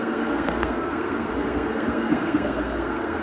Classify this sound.
Sound effects > Vehicles